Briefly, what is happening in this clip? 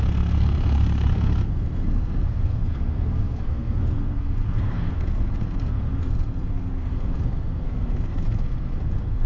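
Mercedes-Benz Actros truck driving, heard inside the cab: a steady diesel engine drone with tyre and road noise, and a few sharp rattles and clicks from the cab.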